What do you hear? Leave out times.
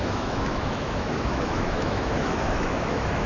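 Ocean surf breaking and washing onto a beach, a steady rush of waves.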